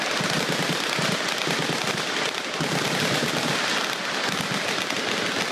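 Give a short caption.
Many machine guns firing at once, a loud, continuous, overlapping rattle of automatic bursts.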